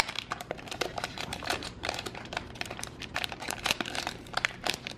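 Foil wrapper of a Pokémon Hidden Fates booster pack crinkling in the hands as it is torn open: a dense run of short, sharp crackles.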